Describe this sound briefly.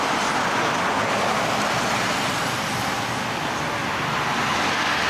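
Road traffic on a wide city street: a steady wash of passing cars that swells and fades several times.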